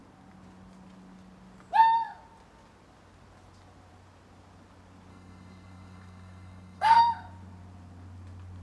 London Borough of Lewisham, Greater London, UK - Close Fox in the rain under the Flightpath
By the edge of Hither Green Cemetery on a rainy evening this young fox is disturbed by my presence. A man in the next garden had swept an area and left some food but the fox had to go past me to get to it. He was not happy. The flight path into Heathrow Airport is quite low here. Planes are constantly overhead with few gaps between.